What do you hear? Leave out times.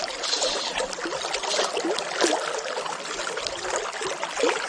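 South Platte River current running steadily close by, a continuous watery rush with many small splashes and trickles.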